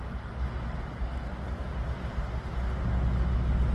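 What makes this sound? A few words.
traffic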